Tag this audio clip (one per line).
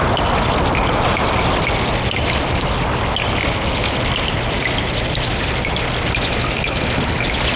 dungeon
cavern
cave
Halloween
bats
scary